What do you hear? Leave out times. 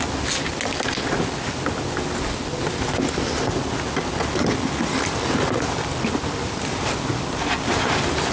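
Scattered light clicks and knocks of hand work on a Nissan Murano's external CVT oil filter and its hose clamps, irregular.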